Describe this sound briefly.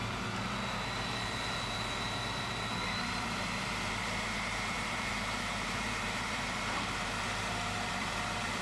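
Diesel engine of a Case Poclain 8888 wheeled excavator running steadily as the machine works.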